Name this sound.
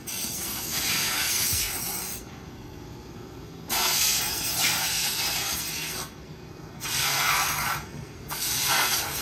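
air blow gun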